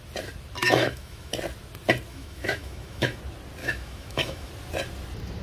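Metal spatula scraping and knocking against a clay pan while stirring semolina as it roasts: a run of short strokes, about two a second, that stops about four and a half seconds in.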